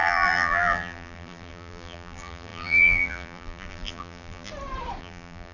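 A rooster crowing once, a loud call with several pitches that fades out about a second in. A short, fainter call follows about two and a half seconds in.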